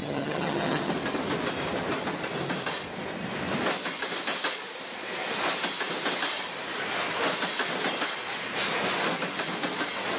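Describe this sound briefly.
CSX freight train's covered hoppers and boxcars rolling past close by: a steady rumble of steel wheels on rail with continuous clickety-clack clatter.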